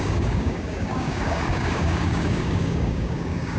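Small lake waves lapping at a grassy shore, with wind buffeting the microphone in low gusts. A faint steady hum joins about halfway through.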